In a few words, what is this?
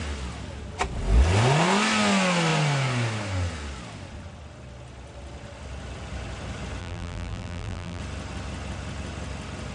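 car engine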